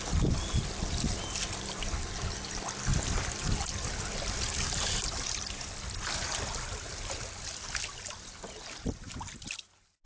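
Water splashing and rushing along the hull of a Hobie Tandem Island sailing kayak under way through light chop, over an uneven low rumble. The sound cuts out completely for about half a second near the end.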